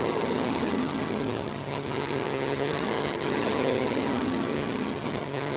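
Loaded diesel truck's engine pulling away in first gear, heard from inside the cab, its note rising and falling twice as the revs climb and ease.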